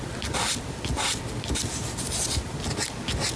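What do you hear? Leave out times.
Marker tip rubbing and scratching across paper in quick, repeated short strokes as an area is coloured in.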